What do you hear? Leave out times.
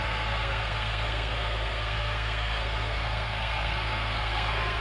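Preet 6049 Agritrac tractor's diesel engine running steadily under load as it pulls a disc harrow.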